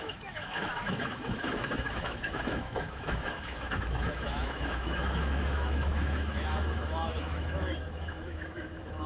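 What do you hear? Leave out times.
Outboard jet motor driving a jon boat at speed through shallow river water, mixed with rushing water and wind noise.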